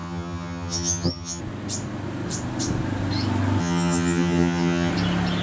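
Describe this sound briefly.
Caged kolibri ninja sunbird giving short, high chirps at irregular intervals.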